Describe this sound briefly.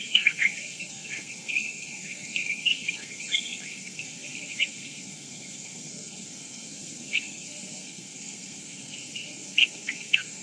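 Wild birds chirping: many short, high calls in quick clusters.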